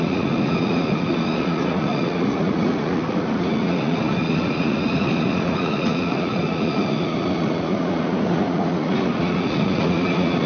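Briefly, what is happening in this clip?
R32 subway car running at speed across the Williamsburg Bridge, heard from inside: a steady rumble of wheels on rail, with a high metallic whine in several tones.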